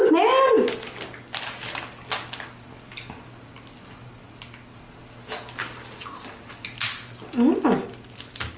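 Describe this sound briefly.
Close-miked boiled crawfish being peeled by hand.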